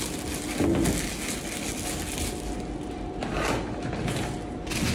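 A Rottweiler crunching and chewing a hard dog treat, in irregular crackly crunches.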